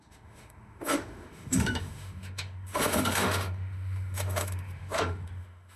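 Knocks and light metallic clatter, with a steady low hum that comes on with a sharp knock about two seconds in and stops near the end.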